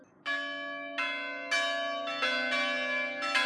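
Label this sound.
church bell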